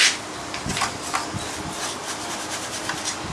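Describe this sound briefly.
Electric fan running steadily. Over it come irregular clicks, taps and short scraping brushstrokes as a plastic printer chassis is handled and dusted with a paintbrush.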